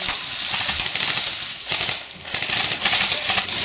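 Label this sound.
airsoft gun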